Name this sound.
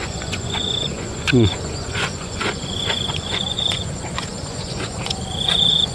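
crickets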